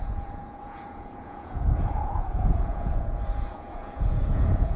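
Jet airliner engines whining in a steady high tone. Strong wind buffets the microphone in low gusts that swell about two seconds in and again near the end.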